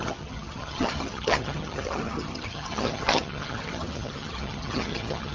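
Water lapping against moored boats and the quay, under a low wind rumble, with a few short sharp slaps.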